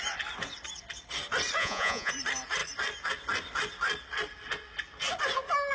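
A man laughing hard in rapid, repeated short bursts, about five a second, with a brief high vocal sound at the end.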